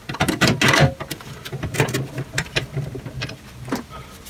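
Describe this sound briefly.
Stainless sheet-metal parts of an electric barbecue grill being handled and fitted together: scattered clicks, knocks and rattles of metal.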